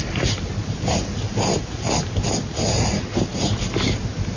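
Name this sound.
pencil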